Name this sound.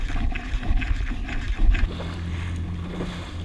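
jet ski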